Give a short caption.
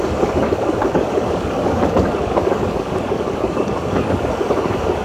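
Welsh Highland Railway narrow-gauge train running along the track: a steady rumble with many small wheel clicks.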